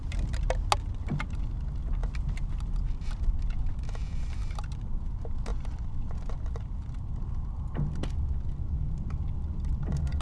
Midwinter lake ice activity - Mid winter lake ice activity
Chuncheon lake ice at Lunar New Year 2018
Chuncheon, Gangwon-do, South Korea, 16 February 2018, 15:00